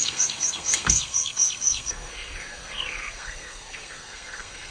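Small songbirds singing: a quick run of high, repeated chirps for about two seconds, then softer, scattered falling whistled notes after an abrupt cut. A single brief knock about a second in.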